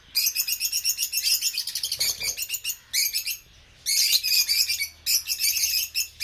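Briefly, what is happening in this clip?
Caged rosy-faced lovebirds chattering.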